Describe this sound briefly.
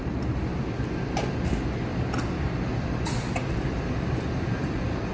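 Spatula stirring potato salad in a stainless steel mixing bowl.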